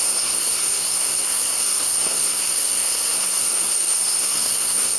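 Rainforest insects droning steadily in one unbroken high-pitched tone, over an even hiss.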